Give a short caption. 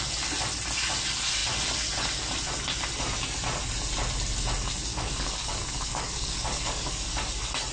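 Dried fish frying in hot oil in a pan: a steady sizzle dense with fine crackling.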